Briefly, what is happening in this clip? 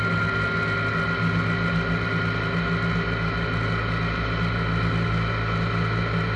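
1983 Honda GL1100 Gold Wing's flat-four engine running steadily at cruising speed, with a steady high whine over the drone, heard from a handlebar-mounted camera.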